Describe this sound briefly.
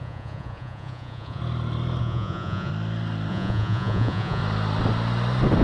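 Triumph Tiger 660 motorcycle's three-cylinder engine running low and steady.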